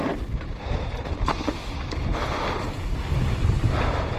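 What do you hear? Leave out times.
Mountain bike descending a loose, rocky dirt trail at speed: wind buffets the microphone while the tyres crunch over gravel and the bike rattles with frequent sharp knocks over rocks and bumps.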